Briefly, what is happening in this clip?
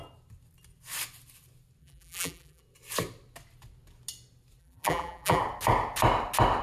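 Large vintage Chinese cleaver chopping red onion on a wooden cutting board, each stroke a sharp knock of the blade on the wood.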